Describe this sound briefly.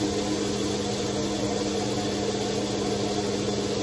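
Bacon frying in a lidded electric skillet: a steady sizzling hiss under a low, even hum.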